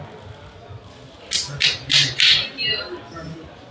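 Four sharp snaps in quick succession, about three a second, over faint room murmur.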